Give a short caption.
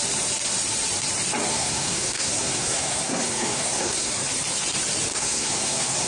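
Chopped green chillies sizzling in hot oil in a nonstick kadhai, stirred with a wooden spatula that scrapes and knocks against the pan now and then.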